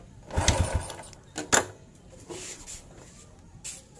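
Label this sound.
motorcycle kickstart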